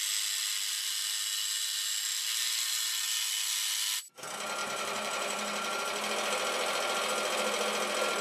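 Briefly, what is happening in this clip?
Hydraulic press's pump motor running steadily as the ram crushes a metal pipe fitting under several tonnes of load.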